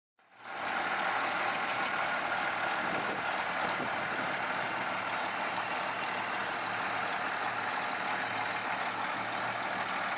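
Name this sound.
tractor engine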